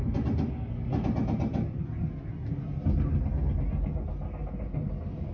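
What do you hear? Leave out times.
Low, steady engine-like rumble that shifts in pitch, with scattered sharp knocks.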